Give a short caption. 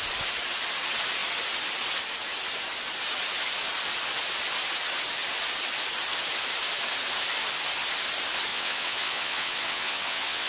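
Steady heavy rain falling on forest trees and palms, an even, unbroken hiss.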